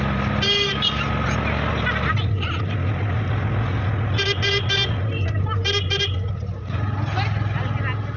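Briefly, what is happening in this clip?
Auto-rickshaw engine running steadily under way, heard from inside the cab.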